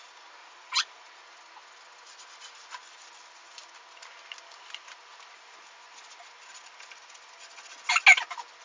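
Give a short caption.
Paintbrush scrubbing paint onto rough weathered pallet boards, in spells of quick back-and-forth strokes with occasional squeaks from the bristles on the wood.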